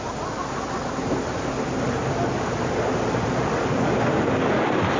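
Golf gallery noise swelling steadily over several seconds and loudest near the end, as the crowd reacts to a tee shot flying toward the lake that it falls into.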